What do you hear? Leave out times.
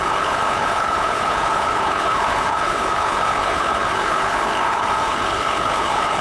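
Fifty-year-old Johnson 2 HP Seahorse two-stroke outboard motor pushing a canoe, running steadily at an even pitch.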